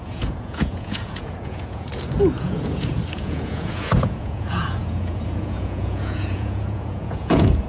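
A car trunk lid slams shut near the end, the loudest sound, after light knocks and a sharp knock about halfway through as heavy boxes are handled in the trunk.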